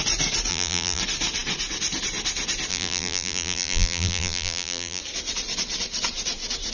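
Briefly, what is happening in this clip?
An abrasive sponge scrubbing a cast brake caliper in fast, continuous strokes, scouring off dirt and burnt-on grime to prepare it for paint.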